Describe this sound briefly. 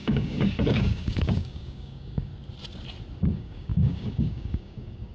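Handling noise: a run of irregular knocks, thumps and scraping.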